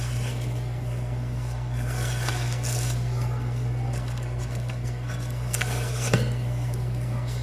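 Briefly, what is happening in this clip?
A large broad-bladed knife scraping and cutting along the bones of a bluefin tuna.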